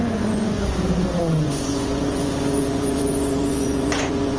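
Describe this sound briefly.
Detroit Diesel Series 50 inline-four engine of an Orion V bus with an Allison automatic transmission, heard inside the cabin, running steadily at idle.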